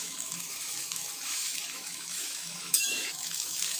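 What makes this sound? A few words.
stirring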